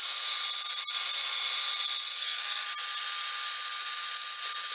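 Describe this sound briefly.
Vertical metal-cutting bandsaw running steadily and cutting through a piece of metal.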